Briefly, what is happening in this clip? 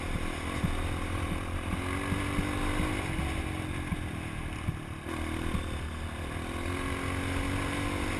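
Dirt bike engine running under way, heard from the rider's own motorcycle.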